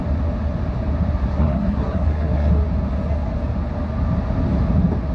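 Busan Metro Line 4 rubber-tyred light-metro train running through a tunnel at steady speed. A constant low rumble from the concrete guideway carries a steady hum through it.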